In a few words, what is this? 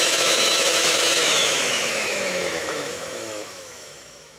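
blender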